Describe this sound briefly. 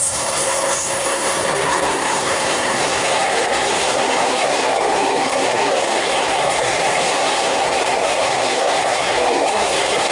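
Steam locomotive C61 20 passing at close range with its train of old passenger coaches: a loud rush of steam hiss and running gear, with wheels clattering on the rail joints.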